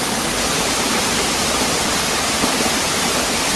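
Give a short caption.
Small forest stream running over rocks and trickling down little cascades, a steady rush of water.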